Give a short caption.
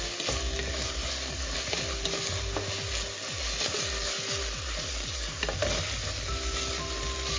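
Flaked tuna and chopped vegetables sizzling in oil in a metal pot as a wooden spoon stirs and scrapes through them.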